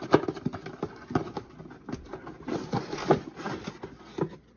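Paper and cardboard packaging being handled: a run of rustles, scrapes and light knocks that stop about four and a half seconds in.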